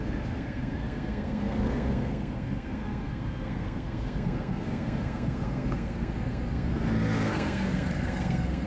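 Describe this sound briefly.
Slow city traffic heard from inside a car: a steady low engine and road rumble.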